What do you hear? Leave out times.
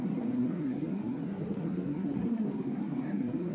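Steady low rumble of engine and airflow noise heard inside the passenger cabin of an Airbus airliner, unchanging throughout.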